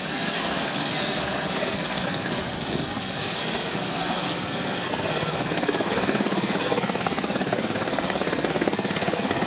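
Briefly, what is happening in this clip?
Westland Sea King search-and-rescue helicopter running loud as it lifts off and flies low, with rotor and turbine noise.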